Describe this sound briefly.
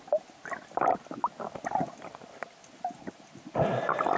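Underwater handling noise picked up by a camera in a waterproof housing.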